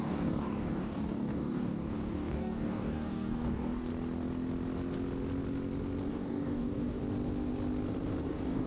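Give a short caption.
Racing go-kart's Briggs & Stratton LO206 single-cylinder four-stroke engine at racing speed. Its revs climb and fall again and again as the kart runs down straights and through corners.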